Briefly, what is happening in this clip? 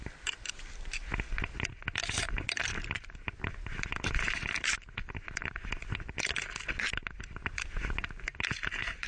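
Long grass scraping and crackling against a dog-mounted GoPro as an English Springer Spaniel pushes through it, with irregular knocks and bumps from the jostling harness.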